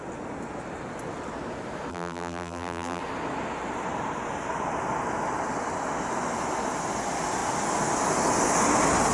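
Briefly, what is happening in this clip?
A vehicle passing on a wet road.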